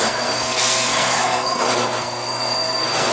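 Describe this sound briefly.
Bissell vacuum cleaner running through its hose and plastic crevice tool on a shag rug: a steady motor hum with a high whine. Irregular sharp clicks and rattles sound over it as coins and grit knock against the nozzle.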